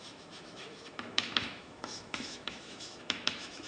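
Chalk writing on a chalkboard, quiet: short taps and scratches of the chalk strokes, coming in small clusters.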